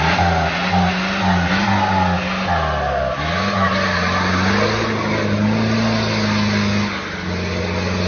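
Jeep's engine revving hard as it drives through mud, the pitch rising and falling with the throttle, then holding high and steady after a brief dip near the end.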